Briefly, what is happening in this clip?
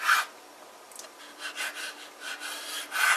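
Chef's knife cutting rolled roti dough into strips on a wooden cutting board.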